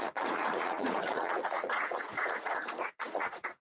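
Audience applauding, a dense patter of many hands clapping that stops suddenly near the end.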